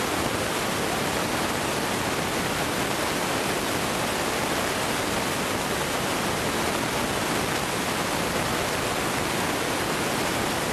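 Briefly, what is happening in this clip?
Steady, even rushing hiss that holds one level throughout, with no bangs or crackles from fireworks.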